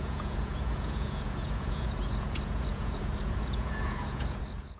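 Outdoor ambience of a steady low rumble under a thin, steady, high insect drone from crickets. A few faint ticks come through, and the sound fades out just before the end.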